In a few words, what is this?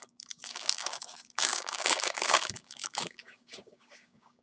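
card pack wrapper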